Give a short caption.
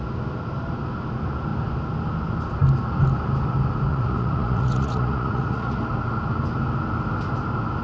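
Interior noise of a moving Melbourne tram: a steady rumble of wheels and running gear under a constant high tone.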